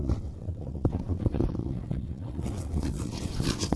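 Low rumbling wind noise on a hand-held phone's microphone, with a few light knocks from handling the phone.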